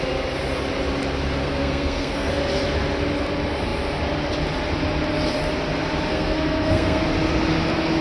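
Seibu 2000 series electric train running, heard inside the car: a steady low rumble of wheels on track under a thin traction-motor whine that slowly rises in pitch as the train gathers speed.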